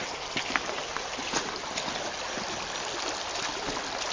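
Shallow stream running over a gravel riffle: a steady, even rush of water with a few faint ticks.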